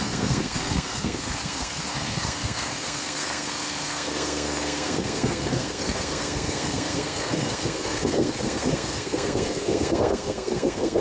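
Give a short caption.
Kärcher rollover car wash running empty: its large brushes spinning and water spraying, over a steady mechanical hum.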